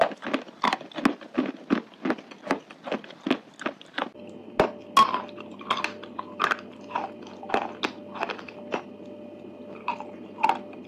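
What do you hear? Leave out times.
Close-miked biting and chewing of paste-coated chalk.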